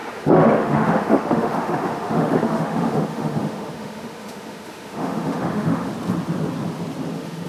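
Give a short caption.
Thunder.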